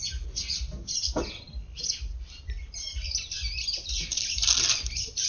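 Birds chirping in short, scattered calls, over a low steady rumble.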